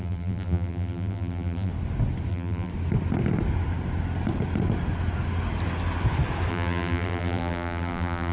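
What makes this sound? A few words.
fireworks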